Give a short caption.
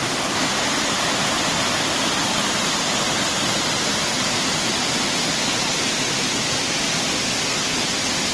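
Water cascading over a rocky waterfall, a steady loud rush of falling water.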